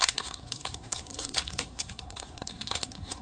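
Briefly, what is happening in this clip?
Foil wrapper of a Pokémon TCG booster pack crinkling and tearing as it is ripped open by hand.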